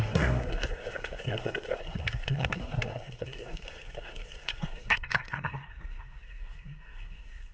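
Water gurgling and splashing around a submerged camera, muffled, with many scattered clicks and knocks, a burst of louder splashing about four and a half seconds in.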